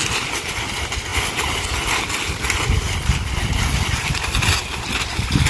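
Dry fallen leaves crunching and rustling under puppies' paws and a person's feet as they run through a leaf-covered yard, an irregular crackle over a constant low rumble.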